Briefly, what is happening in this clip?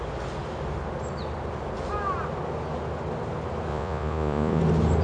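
Steady background hiss with outdoor sounds.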